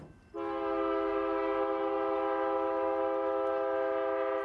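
Diesel locomotive's multi-chime air horn sounding one long blast, several notes at once, from an approaching train. It starts about half a second in and cuts off just before the end.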